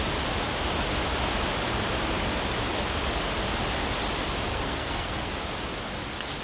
Tempelhofer Feld, Berlin, Deutschland - autumn morning wind
bright autumn morning, breeze in poplars
(SD702, AT BP4025)
Berlin, Germany